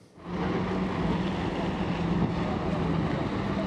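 A motorboat's engine running steadily with rushing water and wind noise, coming in about half a second in.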